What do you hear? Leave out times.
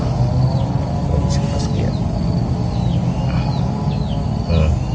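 Outdoor ambience: insects droning steadily on one high pitch, with birds giving short, falling chirps again and again.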